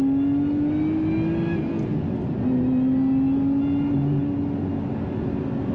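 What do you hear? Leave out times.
Lotus Emira V6 engine accelerating under load.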